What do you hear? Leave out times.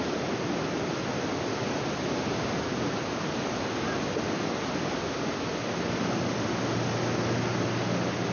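Ocean surf breaking and washing over a shallow beach.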